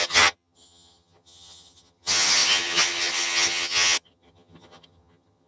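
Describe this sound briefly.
A power drill boring into a clear acrylic plate held in a vise.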